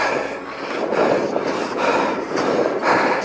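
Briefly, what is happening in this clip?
Wind buffeting a camera's microphone: an uneven rushing noise that rises and falls.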